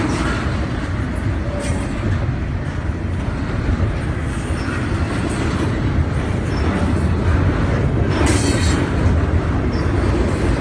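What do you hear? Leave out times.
Double-stack intermodal freight cars of a CSX train rolling past: a steady, loud rumble of steel wheels on rail, with a few sharp clanks and brief squeals along the way.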